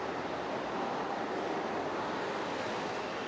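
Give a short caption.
Steady city road traffic noise beside a tram line.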